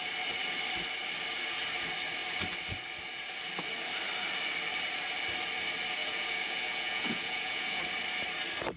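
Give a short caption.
Kitchen faucet running into a stainless steel sink, a steady rush of water with a few light knocks.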